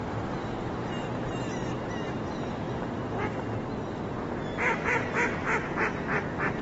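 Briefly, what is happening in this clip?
Mallard ducks quacking.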